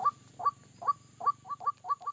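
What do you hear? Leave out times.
White-breasted waterhen calling.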